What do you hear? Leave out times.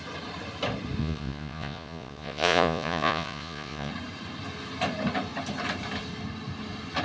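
Hitachi hydraulic excavator's diesel engine running steadily.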